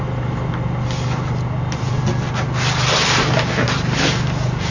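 Soft rustling and scraping from a paintbrush and hand working over a painted board, with the loudest scrape about three seconds in, over a steady low electrical hum.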